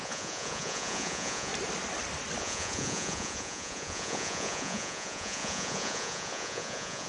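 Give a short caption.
Small waves breaking and washing up a sandy beach.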